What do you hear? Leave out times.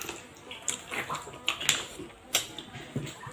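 Close-up eating sounds: wet chewing and lip smacks, and fingers squishing and mixing rice and curry on plates, with scattered irregular clicks.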